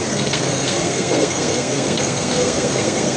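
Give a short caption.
Busy exhibition-hall ambience: an indistinct murmur of many voices over a steady low hum, with light clicks at irregular intervals.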